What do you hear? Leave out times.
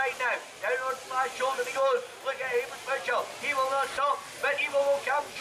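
Loud, continuous shouting: a raised voice calling without pause, high-pitched and strained, its words unclear.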